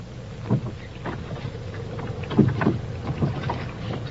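Irregular knocks and thuds from a small dory being loaded with wet herring-weir net as it floats, with a cluster of louder knocks a little past halfway.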